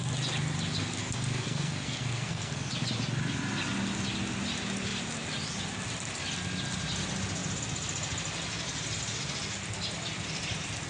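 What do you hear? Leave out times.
Charcoal fire under a spit-roasted whole pig crackling, with scattered small pops and clicks over a steady low background hum.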